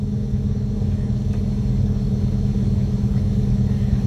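Semi truck's diesel engine running steadily at low speed, heard from inside the cab as an even low drone. Two short clicks sound just after the start.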